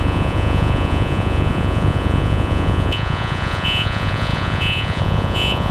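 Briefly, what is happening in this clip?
Diesel engine of a heavy multi-axle missile launcher truck running, its steady low hum shifting in pitch and loudness at several points.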